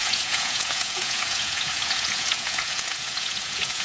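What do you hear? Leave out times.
Sliced onion and garlic cloves sizzling in hot vegetable oil in a stainless steel pan as they sauté: a steady frying hiss with many small crackles.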